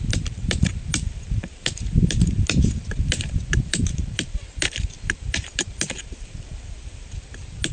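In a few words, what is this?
hatchet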